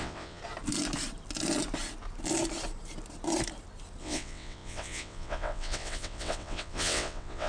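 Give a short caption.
Knife cutting into a raw whole lamb carcass while hands pull and press the meat and ribs: irregular scrapes, crackles and crunches.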